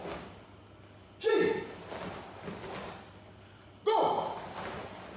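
Two sharp shouts, about two and a half seconds apart, each fading quickly, timed with karate techniques done in unison: the counting or kiai shouts of a karate drill.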